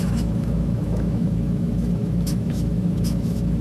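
Felt-tip marker writing on paper: a few short, faint strokes as a line and digits are drawn, over a low steady hum.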